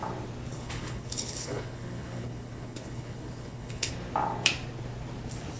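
Light clicks, taps and scrapes of small kitchen utensils and containers being handled while salt goes into a vinaigrette, with two sharper clicks about three and a half and four and a half seconds in, over a steady low hum.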